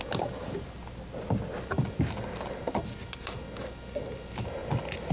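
Scattered light clicks and soft taps of handling as a round plastic battery-monitor display is pressed and fitted into a car's dash panel, with one sharper click about three seconds in.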